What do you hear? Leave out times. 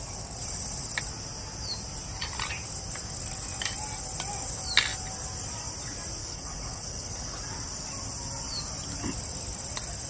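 Steady high-pitched insect chorus in trees and grass, with occasional short bird chirps. A few sharp clicks.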